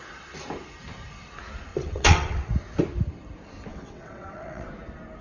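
A run of clicks and knocks as a uPVC balcony door is handled and opened and someone steps through, with the loudest sharp clunk about two and a half seconds in.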